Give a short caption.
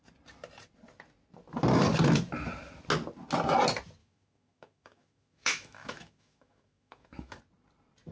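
Hand tools working on a steam iron's plastic housing and cord end: scattered clicks, knocks and plastic creaks as parts are prised and pulled.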